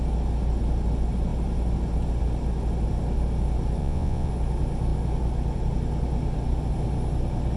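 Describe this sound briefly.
Steady low drone of a vehicle driving at highway speed, heard from inside the cab: engine hum and tyre and road noise.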